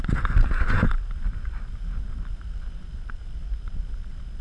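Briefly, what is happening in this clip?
Wind rumbling on the microphone.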